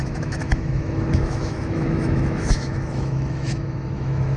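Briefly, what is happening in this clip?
New Holland tractor's engine running steadily while it pulls a plough, heard from inside the cab, with a few short knocks and rattles.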